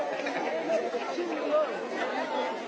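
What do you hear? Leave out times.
Crowd chatter: many voices talking over one another at once, with no single speaker standing out.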